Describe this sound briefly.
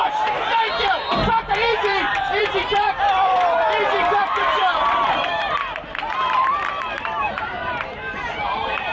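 Players and spectators at a lacrosse game shouting and calling over one another.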